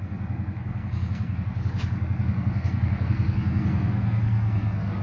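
An engine running steadily with a low, fast throb, a little louder about three and a half seconds in.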